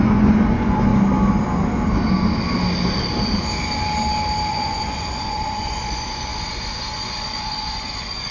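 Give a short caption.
Electric multiple-unit passenger train passing close by.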